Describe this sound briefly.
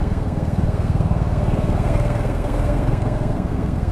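Motorcycle engine running steadily while riding at road speed along a highway.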